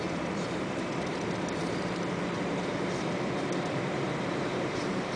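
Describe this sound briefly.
Engine and road noise of a vehicle driving at a steady speed, heard from inside the cab: a steady drone with an even engine hum under it and a few faint rattles.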